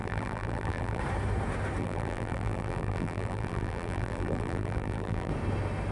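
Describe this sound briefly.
Steady rumble of trains running on the rails, with scattered clicks of wheels, heard from inside a coach window as an express train runs on the next track.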